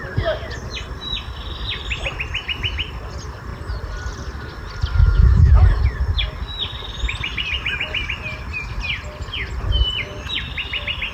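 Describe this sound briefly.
Several wild birds calling and singing, with repeated chirps and fast trilled phrases.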